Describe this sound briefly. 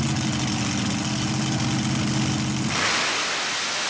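Mud-racing buggy's engine running with a steady rumble.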